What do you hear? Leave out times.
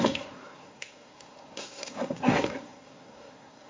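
Plastic shrink wrap on a cardboard kit box being slit with a hobby knife and torn off, crinkling and tearing in scattered bursts.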